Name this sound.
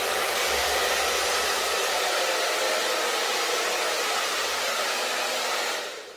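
hair dryer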